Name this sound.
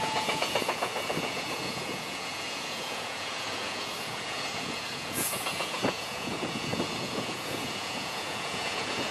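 freight train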